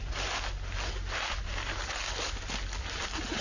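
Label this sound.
footsteps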